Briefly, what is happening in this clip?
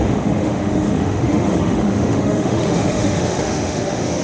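Metro train running.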